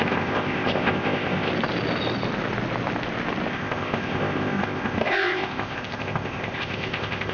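City street ambience: a steady, crackly wash of traffic noise with a short horn-like tone about five seconds in.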